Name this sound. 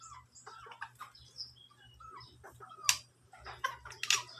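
utility knife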